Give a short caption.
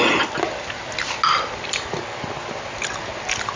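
Close-up eating sounds.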